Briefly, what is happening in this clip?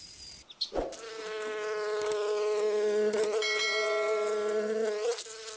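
A sequence of separately cut insect sounds.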